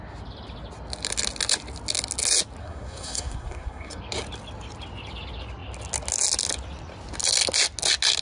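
Hook-and-loop (velcro) straps on a Cavallo Trek hoof boot being ripped open by hand: several short rips, a couple about one and a half seconds in and a quicker run of them near the end.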